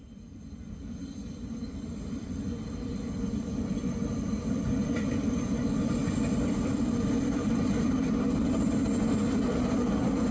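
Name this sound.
subway train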